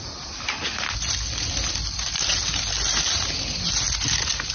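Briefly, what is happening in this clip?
Dry plant stems and dead brush crackling and rustling as they are handled. There are scattered sharp snaps in two bouts.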